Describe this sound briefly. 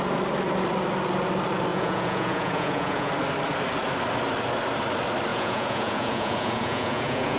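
Airbus H225M Caracal military helicopter flying low overhead, its twin Turboméca Makila turboshaft engines and rotors running loud and steady.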